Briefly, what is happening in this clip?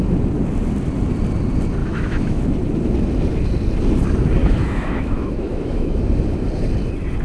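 Wind from flight rushing over the microphone of a pole-mounted action camera on a tandem paraglider: a steady, dense low rumble with a few stronger gusts.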